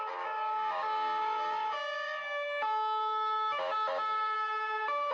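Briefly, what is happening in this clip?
Sirens of several ambulances sounding together, their overlapping tones stepping between pitches as the column drives past.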